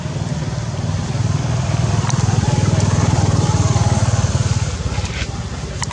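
A motor vehicle's engine passing by, growing louder to a peak about halfway through and then fading away. A few sharp clicks are heard along the way.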